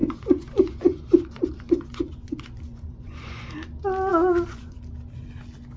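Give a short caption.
A woman's soft closed-mouth chuckle.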